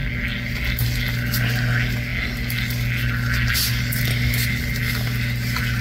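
Steady low hum of a tumbler cup turner's small electric motor running, with faint rustling of plastic gloves smoothing epoxy on the turning cup.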